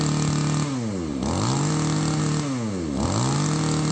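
Mitsubishi TB24 24cc two-stroke brush cutter engine being revved on its throttle trigger. It is held at high revs, drops back about half a second in, then is revved up and let down twice more, the last drop coming near the end.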